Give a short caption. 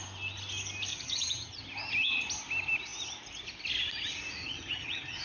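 Many small birds chirping and singing at once, a dense, irregular chorus of short high calls, over a faint steady low hum.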